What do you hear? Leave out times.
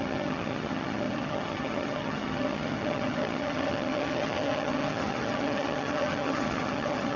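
Locomotive running during freight-train shunting.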